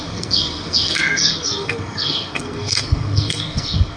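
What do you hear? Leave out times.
Close-up eating sounds of grilled water snake.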